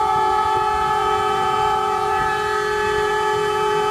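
A loud horn sounding one long, unbroken blast of two close notes together.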